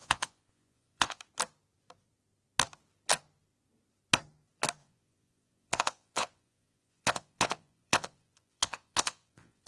Sound effects > Objects / House appliances
Sharp, assertive mouse clicks with a punchy, aggressive attack. This is one of the several freebies from my Random Foley | Vol.5 | Peripherals | Freebie pack.